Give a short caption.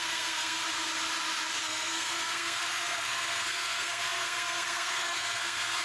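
A 6-inch racing quadcopter's four brushless motors and propellers run at hover throttle: a steady whir over a held hum note.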